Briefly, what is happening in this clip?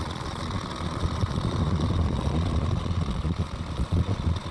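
Scania diesel engine of a Hyundai HX520L excavator idling, heard close up in the open engine bay with the oil filler cap off. It runs steadily.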